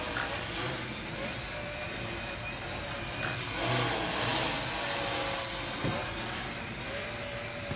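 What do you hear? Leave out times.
Six-rotor drone's electric motors and propellers humming in flight, the pitch of the hum drifting up and down as the motors change speed through the roll manoeuvres.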